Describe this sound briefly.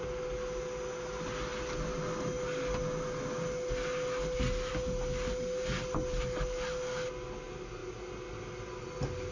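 A few clinks and knocks.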